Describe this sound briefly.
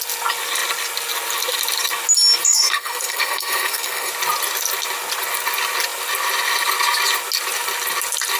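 Kitchen tap running into a sink while plastic lunch boxes and containers are rinsed and handled, with frequent light knocks and clatters of plastic.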